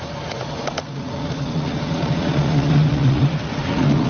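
Sustained electrical arc on a utility pole: a steady buzzing hum with crackle and a couple of sharp snaps about a second in, growing louder.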